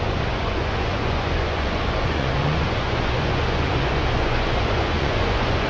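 Steady rushing of a rocky mountain river and a small waterfall, an even unbroken wash of water noise with a low rumble under it.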